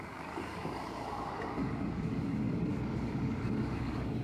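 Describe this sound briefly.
SA108 diesel railcar arriving at a station and passing close beneath.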